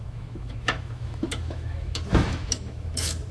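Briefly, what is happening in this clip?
Ratchet wrench clicking in short irregular runs as the rear brake caliper bolts are tightened.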